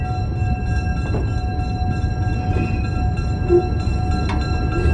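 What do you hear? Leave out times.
SW switcher locomotive's EMD 567 diesel engine running as the locomotive rolls toward the listener, growing steadily louder.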